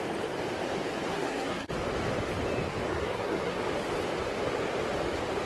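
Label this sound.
river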